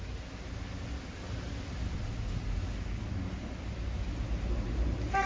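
A steady low rumble of background noise, and near the end a short car horn toot lasting about half a second.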